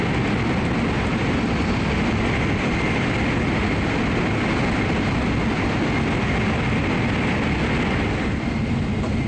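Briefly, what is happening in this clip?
Steady running noise heard inside an N700A Shinkansen car.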